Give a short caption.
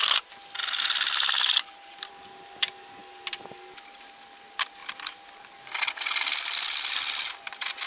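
Hand saw cutting through wooden pallet boards.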